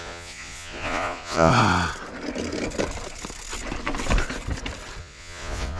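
Mountain bike and gear scraping and knocking over rock, with a low rumble underneath. About one and a half seconds in comes a short vocal sound that falls in pitch.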